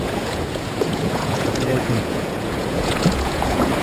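Kayak paddle blades dipping and splashing in choppy sea water, with water sloshing against the kayak's bow in an even wash of noise broken by small splashes.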